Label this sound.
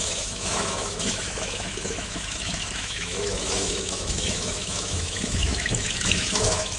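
water tap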